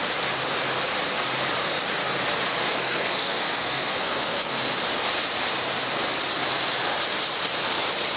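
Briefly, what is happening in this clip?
BNSF intermodal freight train's cars rolling past close by: a steady rushing roar of steel wheels on rail, with a low steady hum underneath.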